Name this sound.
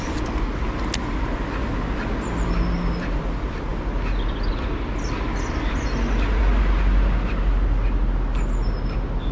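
ambient rumble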